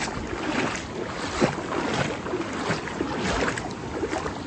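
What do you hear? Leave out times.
Shallow seawater splashing and sloshing among rocks, in many short, irregular splashes over a steady wash of water.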